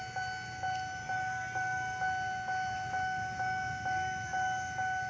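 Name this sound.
crossing bell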